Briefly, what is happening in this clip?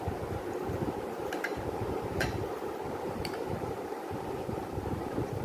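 A metal spoon scooping creamy fruit salad from a glass bowl onto a ceramic plate, with a few light clinks against the dishes scattered through it. A steady low background noise runs underneath.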